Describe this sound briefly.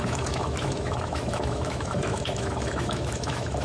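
Stew simmering in a stainless steel stockpot, a steady bubbling with a low hum underneath.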